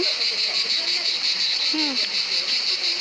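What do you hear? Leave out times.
Cicadas singing in a steady, high-pitched, rapidly pulsing chorus.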